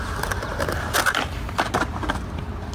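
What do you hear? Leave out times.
Skateboard wheels rolling over concrete, with many sharp clacks of the board popping and landing spread throughout.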